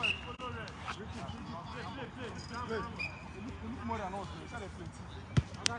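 Players' voices and shouts carrying across an outdoor soccer pitch, with a sharp thud of a football being struck near the end.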